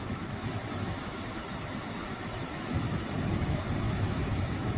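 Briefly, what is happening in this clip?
Small waterfall pouring in many streams over a low stone ledge into a foaming pool.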